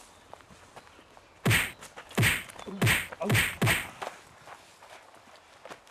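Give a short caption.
Blows in a staged fist fight.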